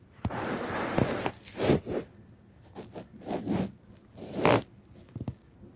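Rustling and scraping close to the microphone in a series of short rasping bursts: one longer stretch near the start, then several shorter ones, the loudest near the end.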